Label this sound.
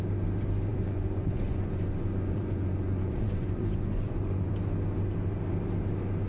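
motorhome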